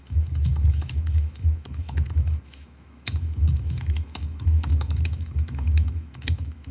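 Typing on a computer keyboard: a quick, uneven run of keystrokes with dull thuds, pausing briefly about two and a half seconds in.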